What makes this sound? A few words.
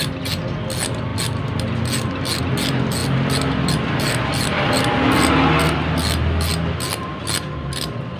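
ratchet wrench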